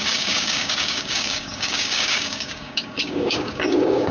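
Handling noise from hands working a screwdriver over a battery's BMS board: soft rustling and scraping, with a few light clicks about three seconds in.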